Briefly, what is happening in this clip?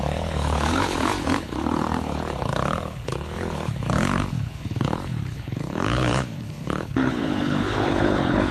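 Dirt bike engines revving on trail rides, the engine note rising and falling with the throttle. The sound changes abruptly several times as the shots cut.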